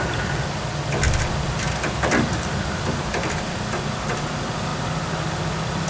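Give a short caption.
Great tit pecking at a seed with its beak: faint, irregular ticks.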